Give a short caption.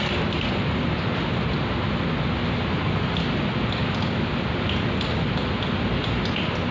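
Tap water running steadily and splashing into a sink.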